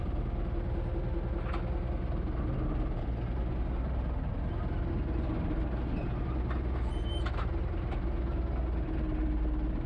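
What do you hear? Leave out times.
Universal 650 tractor's diesel engine running steadily, with a couple of clicks and a few brief high squeaks.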